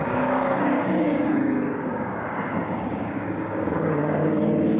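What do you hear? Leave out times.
A procession of Dodge Challenger muscle cars driving past one after another, each engine note swelling as a car approaches and dropping away as it passes.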